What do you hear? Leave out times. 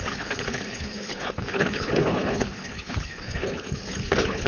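Mountain bike rolling over a rough dirt trail: tyres crunching over dirt and rock, with a dense, irregular run of rattles and knocks from the bike over bumps and a low rumble that comes and goes.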